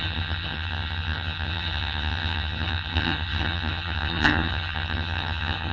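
Dog sled gliding along a snowy trail behind a running husky team: a steady hiss of the runners over the snow with wind rumbling on the camera's microphone, and a single sharp click about four and a half seconds in.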